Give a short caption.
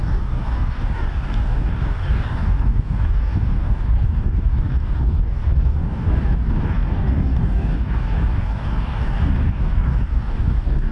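British Army Land Rover Defender (Wolf) utility vehicles driving in convoy, their diesel engines running steadily with a heavy low rumble as they approach and pass.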